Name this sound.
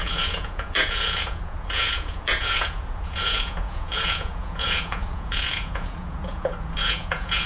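ratchet wrench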